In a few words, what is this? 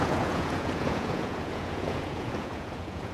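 ocean waves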